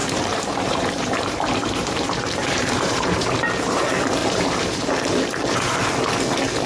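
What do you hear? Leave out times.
Curry cow foot simmering and bubbling in a large aluminium pot, with a wooden spoon stirring through the thick gravy and meat.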